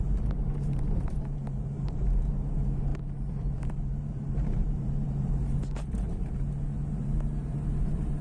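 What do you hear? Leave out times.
Steady engine drone and road noise of a car driving, heard from inside its cabin. A few short clicks and bumps come through.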